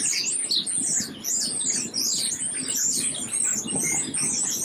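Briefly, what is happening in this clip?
A flock of house sparrows chirping: many short, overlapping chirps that go on without a break.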